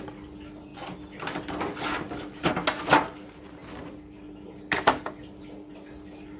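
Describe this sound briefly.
Clear plastic blister trays and small diecast cars being handled and set down on a table.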